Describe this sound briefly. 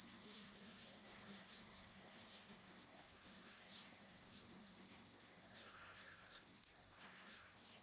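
Chorus of cicadas.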